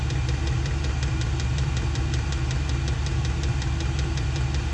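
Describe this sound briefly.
SILVEL diesel air heater running steadily at its full heat setting while its heat exchanger comes up to temperature: the even hum of its blower fan and burner over a deep low drone.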